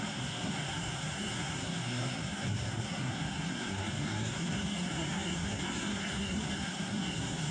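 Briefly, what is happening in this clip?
Kobelco SK200-8 excavator's diesel engine and hydraulics running steadily while it digs, with a dump truck's engine running alongside. There are a few faint knocks.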